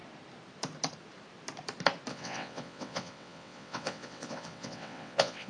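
Computer keyboard being typed on: a dozen or so faint, irregularly spaced keystrokes as a short command is entered.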